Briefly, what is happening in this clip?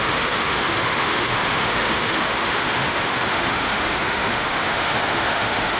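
Rain falling steadily, an even hiss with no breaks or single drops standing out.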